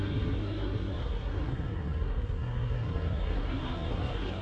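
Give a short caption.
Vehicle engine and road noise, a steady low drone with overtones.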